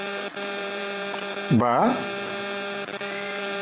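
Steady low electrical hum with a buzzy edge, an interference drone picked up by the recording. One short spoken syllable cuts through it about two seconds in.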